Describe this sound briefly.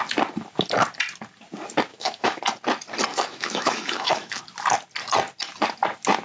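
A person chewing a mouthful of food close to the microphone.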